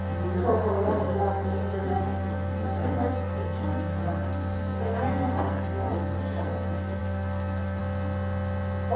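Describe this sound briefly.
Steady low electrical mains hum during a pause in the string orchestra's playing, with a few brief, faint scattered sounds from the players in the room.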